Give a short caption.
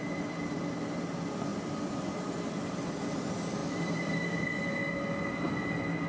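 A Südostbahn Traverso, a Stadler FLIRT electric multiple unit, pulling out of a station and running past. Its electric running gives a steady high whine of several tones over the rumble of the wheels.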